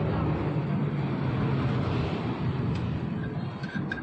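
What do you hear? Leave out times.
Street traffic.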